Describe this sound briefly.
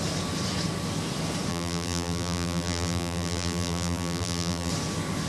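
Steady low machinery hum with a thin steady whine above it, and a few faint clicks and scrapes of hands working inside the cast-iron body of a water-pump Y-strainer.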